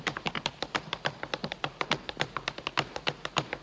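Tap shoes on a dance floor: a quick, steady run of crisp taps, about eight a second, as a simple tap step is demonstrated.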